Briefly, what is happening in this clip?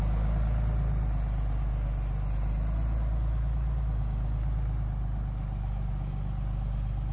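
Heavy diesel engine of a bulldozer or dump truck running steadily at a fairly even speed.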